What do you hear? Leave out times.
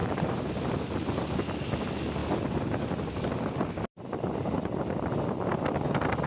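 Wind rushing over the microphone at the side window of a moving Mitsubishi L300 minibus, mixed with steady road noise.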